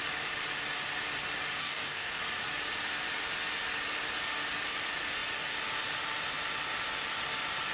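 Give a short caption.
Angle grinder with a purple abrasive disc running steadily and grinding against the steel soleplate of an old iron.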